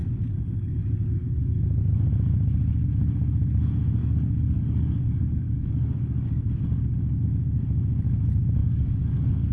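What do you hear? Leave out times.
Motorcycle engine running steadily at low riding speed, heard from on the bike itself, with the engines of other motorcycles in a slow-moving group ride around it. The engine note swells a little a few times.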